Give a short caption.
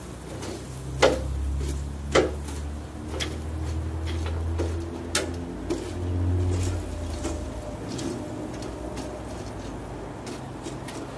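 Metal clinks and knocks from a hinged wire grill basket of kebabs being handled over a steel charcoal mangal: scattered sharp strikes.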